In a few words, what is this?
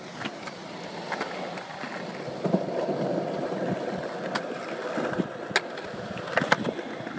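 skateboard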